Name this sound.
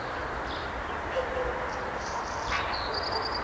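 bird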